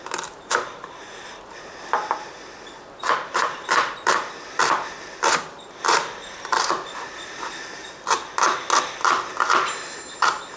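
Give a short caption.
Kitchen knife chopping onions on a cutting board.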